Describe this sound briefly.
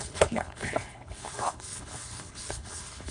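Hands rubbing over and pressing down the paper pages of an open coloring book.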